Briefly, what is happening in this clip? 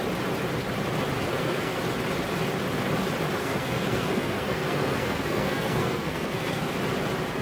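Heavy rain falling steadily, an even hiss of rainfall with no breaks or thunder.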